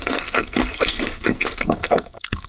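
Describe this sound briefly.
Close-miked crunching and chewing of Kyochon Honey Combo fried chicken: crisp glazed skin crackling bite after bite, with two brief pauses.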